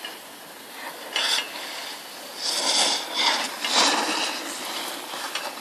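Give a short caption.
Chairlift running, heard from the chair: a steady mechanical rushing and rubbing.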